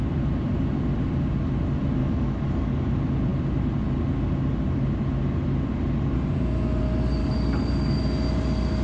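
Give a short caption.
Tracked excavator's diesel engine running steadily close by, a deep even hum.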